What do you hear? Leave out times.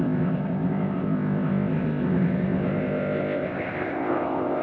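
Rally cars driven hard on a tarmac special stage, one after another. First a Subaru Impreza's engine climbs through the gears with two upshifts.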